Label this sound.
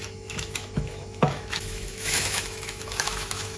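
cling film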